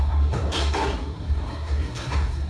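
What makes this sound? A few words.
dog claws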